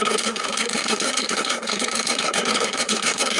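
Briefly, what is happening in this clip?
Tactix miniature hacksaw cutting through an aluminium floor threshold, steady back-and-forth strokes of metal on metal.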